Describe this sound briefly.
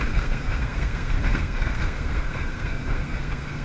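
Small boat's motor running steadily under way.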